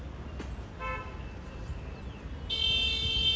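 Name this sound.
car horn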